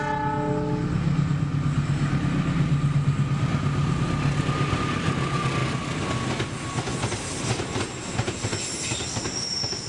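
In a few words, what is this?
freight train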